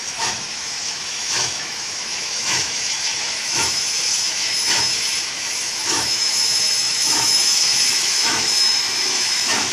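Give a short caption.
AT&SF 3751, a 4-8-4 Northern steam locomotive, moving slowly under its own steam.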